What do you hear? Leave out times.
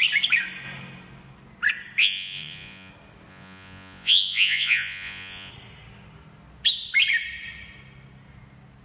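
Red-whiskered bulbul singing.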